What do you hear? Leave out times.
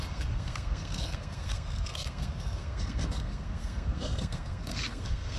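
Knife blade shaving thin curls off a fairly dry stick to make a feather stick for fire-lighting.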